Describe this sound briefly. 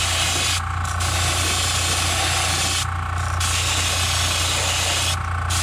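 Airbrush hissing as it sprays paint onto a crankbait in repeated passes.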